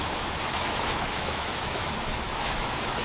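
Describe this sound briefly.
Boat engines running over the wash of breaking waves and wind, with a steady low engine hum under the noise.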